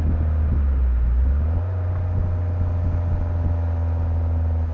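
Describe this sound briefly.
Cabin sound of a tuned Mini Cooper R56 John Cooper Works, whose 1.6-litre turbocharged four-cylinder breathes through an Akrapovic downpipe, driving on a steady low drone with repeated hard pulls.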